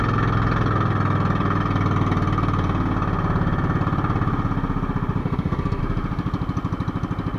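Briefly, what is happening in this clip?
Small engine of a motorized outrigger boat running steadily under way.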